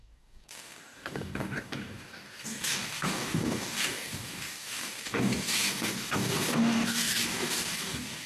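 Close rustling, scuffing and irregular knocks of a person clambering through a narrow gap into a building, clothes brushing against the microphone. It starts under a second in and is loudest a little past the middle.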